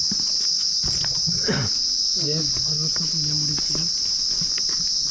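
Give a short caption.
Steady high-pitched drone of insects in the trees.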